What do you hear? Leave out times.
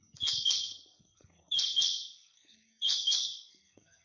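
Female common quail calling.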